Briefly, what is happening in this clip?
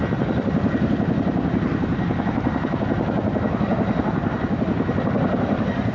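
RAF Boeing Chinook HC6A tandem-rotor helicopter flying.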